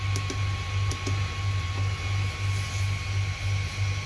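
Low hum that swells and fades about three times a second, with a faint steady high tone over it and a few soft clicks in the first two seconds.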